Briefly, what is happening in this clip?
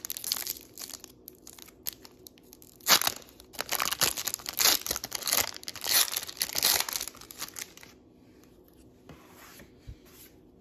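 Foil trading-card pack being torn open and crinkled by hand.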